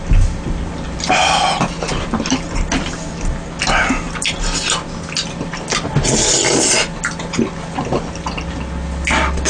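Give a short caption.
Close-miked eating sounds.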